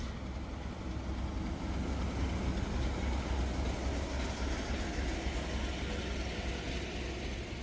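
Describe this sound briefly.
Class 37 diesel-electric locomotive, with its English Electric V12 engine, running as it draws a train into the platform.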